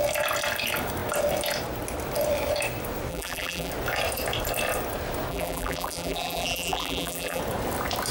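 A boy urinating into a ceramic urinal: an uneven trickle of liquid splashing and dripping.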